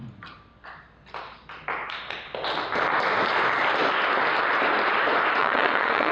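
Audience applauding: a few scattered claps swell within about two seconds into steady, full applause.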